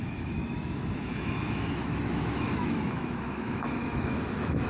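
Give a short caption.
Hi-rail SUV running along the rails, its engine and rail wheels growing louder as it comes close and passes.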